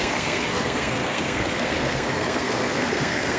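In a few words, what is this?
stream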